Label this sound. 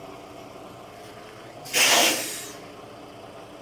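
semi truck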